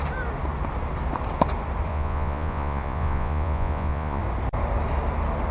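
A tennis ball struck by a racket on an outdoor clay court: one sharp pop about one and a half seconds in, with a few fainter ticks of play, over a steady low rumble.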